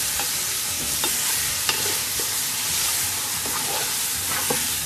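Beef shanks and marrow bones browning in hot oil in a deep pot: a steady sizzle, with a few sharp knocks and scrapes of a utensil as the meat is stirred and turned.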